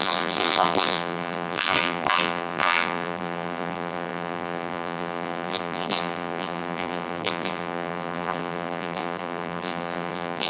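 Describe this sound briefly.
Tarot cards being shuffled by hand.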